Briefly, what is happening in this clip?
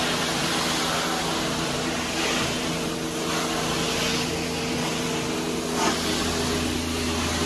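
Hot-water extraction carpet-cleaning wand being drawn across carpet tiles: steady vacuum suction with a spray hiss and a steady low hum underneath.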